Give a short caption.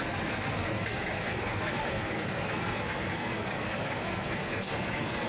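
Several 1960s tractor engines idling and running together: a recorded concert piece for a tractor ensemble, played back over a lecture-hall sound system.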